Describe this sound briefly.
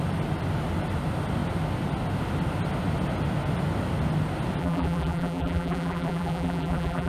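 Steady, deep brown noise of a beach recorded from indoors, a low rumble strongest in the bass with no distinct wave surges or other events.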